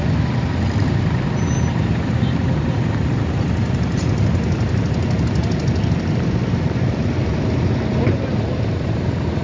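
Vintage tractor engines running steadily as they pull ploughs, with a short sharp knock a little past eight seconds in.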